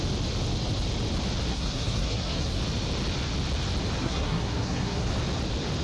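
Loud, steady wind rushing over an action camera's microphone as the rider speeds face-down along a long zip line.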